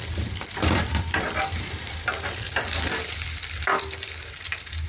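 Battered pollack fillets frying in hot oil in a pan, a steady sizzle with a couple of sharper crackles.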